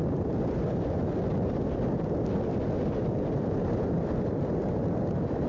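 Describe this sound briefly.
Steady wind roar over the microphone of a camera riding on a 2007 Triumph Sprint ST 1050 at cruising speed, mixed with the bike's running engine; the level does not rise or fall.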